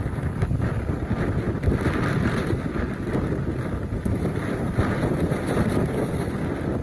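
Storm-force wind gusts buffeting the microphone with a continuous low rumble, under a rushing hiss that swells and eases as the gusts come and go.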